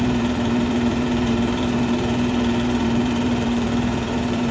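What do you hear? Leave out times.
Steady mechanical hum at one unchanging pitch, from the equipment running the 16mm film transfer.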